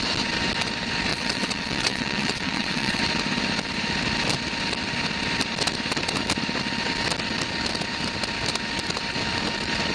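Steady drone of an HC-130J Combat King II's four turboprop engines and rushing air, heard from inside the aircraft in flight, with a thin steady whine over it.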